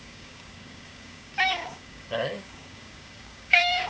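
A house cat meows twice, short and sharp, about two seconds apart, the second one the loudest, while being petted.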